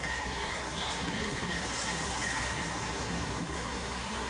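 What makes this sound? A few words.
locomotive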